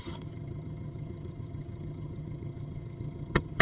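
Car engine running steadily, heard as a low even hum from inside the cabin, with two quick sharp clicks close together near the end.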